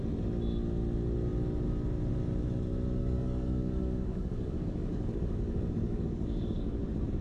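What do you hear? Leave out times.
Vespa PX 150's single-cylinder two-stroke engine running through a DRC Victory Racing aftermarket exhaust while ridden, pulling up through the gears.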